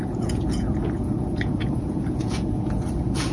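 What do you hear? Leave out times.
Cat eating dry kibble from a dish, with scattered small crunches and clicks of chewing over a steady low hum.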